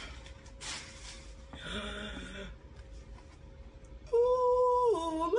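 Packing paper rustling as a box of books is unpacked, then a woman's long sung-out exclamation of delight near the end that holds a note, dips and rises again.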